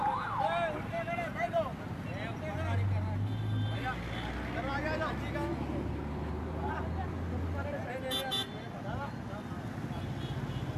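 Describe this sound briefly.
Street noise of voices and traffic.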